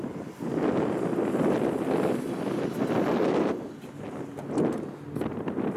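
Wind buffeting the camera microphone, a gusty low rumbling noise that is loudest from about a half to three and a half seconds in and then eases.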